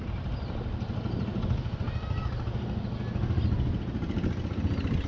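An engine running with a steady low drone.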